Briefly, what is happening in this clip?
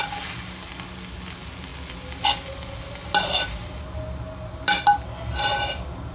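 A metal spoon scraping cooked vegetable filling out onto a ceramic plate, with about five sharp, ringing clinks of spoon against dish spread through.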